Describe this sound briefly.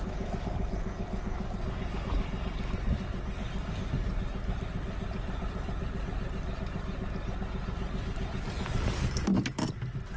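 Boat motor running steadily.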